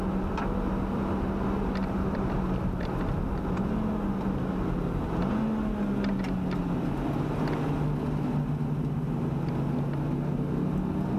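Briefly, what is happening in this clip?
Proton Inspira's four-cylinder engine pulling hard at speed.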